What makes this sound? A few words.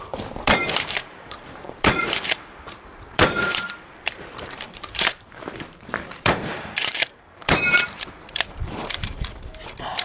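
shotgun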